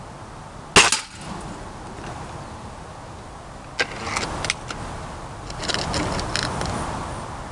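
.22 Beeman RS2 break-barrel spring-piston air rifle firing a single shot about a second in, a sharp crack with a quick second smack right after it. A few seconds later come several light clicks and then a longer, quieter metallic rattle.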